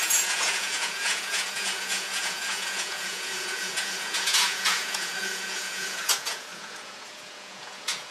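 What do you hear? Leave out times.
A few sharp clinks of a metal spoon against a tall glass of ice cream soda.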